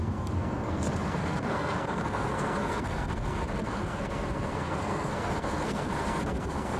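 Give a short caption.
NZR Ab class steam locomotive working along beside a moving car, its exhaust mixed with the car's road and wind noise.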